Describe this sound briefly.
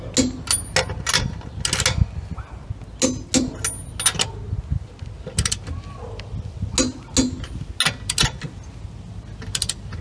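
Click-type torque wrench on a 21 mm socket ratcheting lug nuts tight on a steel wheel: irregular sharp metallic clicks, some with a brief high ring, as the wrench ratchets and breaks at its set torque.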